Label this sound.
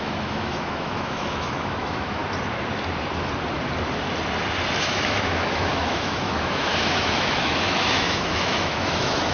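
wind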